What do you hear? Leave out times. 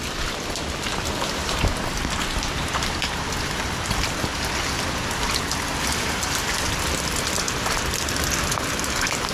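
Rain falling steadily, with many separate drops pattering close by.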